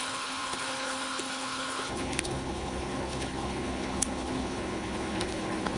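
A few faint clicks from plastic wiring-harness connectors being handled and pushed onto direct-injection fuel injectors on a fuel rail, one sharper click about four seconds in. Under them is a steady background hum that gets deeper about two seconds in.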